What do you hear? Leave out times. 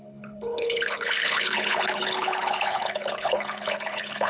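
Whisked milk-and-egg mixture poured in a thick stream into a stainless steel saucepan, splashing and frothing as it lands.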